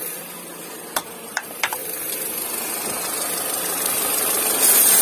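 Peugeot 407 engine idling, growing louder as the mic nears the engine bay, with a few small clicks about a second in. Near the end comes the hiss of brake cleaner sprayed from an aerosol can at the intake, a test for an intake air leak that makes the engine run rough if it is sucked in.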